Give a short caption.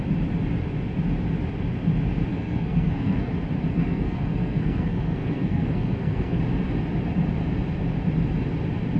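Coal train's freight cars rolling past at a grade crossing, a steady rumble of wheels on rail, heard from inside a car.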